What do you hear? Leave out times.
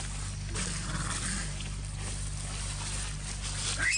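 Macaques fighting in dry leaves.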